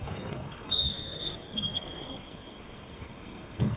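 Three short, high-pitched chirping tones, each lower than the one before, within the first three seconds over faint room noise.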